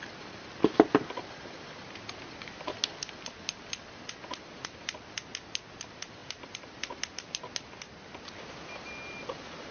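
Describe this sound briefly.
Baitcasting reel's drag clicker ratcheting.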